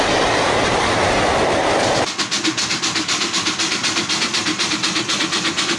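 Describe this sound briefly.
Street traffic noise.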